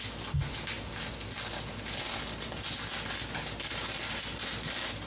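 Clear plastic packaging crinkling and rustling in short, irregular rustles as fingers pick at it to get it open, with one soft low bump about half a second in.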